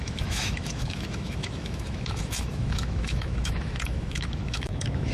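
Close-up eating sounds: a boy chewing cooked eel, with scattered sharp clicks and smacks of mouth and lips over a steady low rumble.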